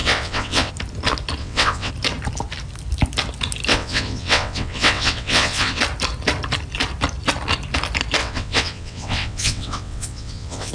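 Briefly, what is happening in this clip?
Close-miked chewing and mouth sounds of a person eating enoki mushrooms in spicy sauce.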